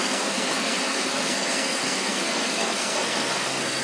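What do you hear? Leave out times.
Ferraro felt-type open width compactor and the textile-mill machinery around it running: a loud, steady rushing din with faint constant hums underneath.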